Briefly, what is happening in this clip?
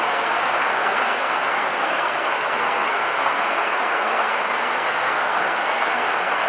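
Rushing water of a rocky stream running over rapids, a steady hiss.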